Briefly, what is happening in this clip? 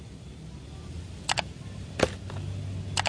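Hard plastic toy animal figures clicking and knocking against each other as they are picked up and dropped into a container: a few single sharp clicks over a steady low hum.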